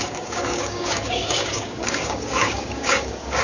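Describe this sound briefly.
Metal spatula scraping and stirring a thick mustard-paste masala against the sides and bottom of a metal pan, in many quick, irregular strokes, as the spiced paste is sautéed with a splash of water. A low steady hum runs underneath.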